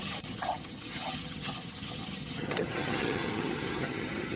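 Food sizzling in hot oil while a wooden spoon stirs it, first rice frying in a pan for pilav, with light scrapes and taps of the spoon. A sharp knock comes about two and a half seconds in, after which the sizzle is denser and steadier.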